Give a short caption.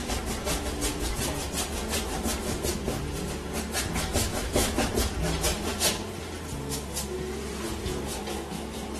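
Paintbrush scrubbing watered acrylic paint onto a stretched canvas in quick back-and-forth strokes, a dry rubbing scratch.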